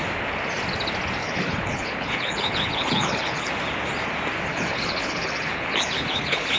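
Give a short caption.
Outdoor park ambience: a steady background hiss with small birds chirping and trilling again and again throughout.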